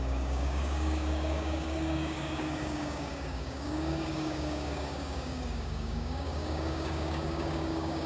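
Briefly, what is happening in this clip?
Heavy diesel engine of the earthmoving machinery running with a low rumble, its pitch dipping and recovering several times as the load changes.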